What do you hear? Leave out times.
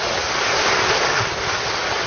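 Skis sliding and scraping over packed snow, a continuous hiss that swells and eases with a few brief louder rushes, with wind buffeting the microphone.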